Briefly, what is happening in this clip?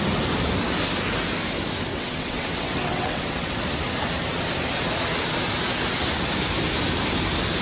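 High-pressure washer spraying a steady jet of water onto a car's body, rinsing off soap foam, with a continuous hiss and splash.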